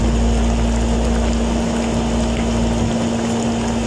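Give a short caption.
Chicken and tomato sauce simmering in a non-stick frying pan, a steady bubbling hiss over a constant low hum.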